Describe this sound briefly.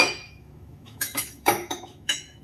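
Inalsa Kratos stand mixer's motor switched off.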